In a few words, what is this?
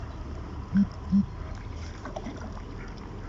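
duck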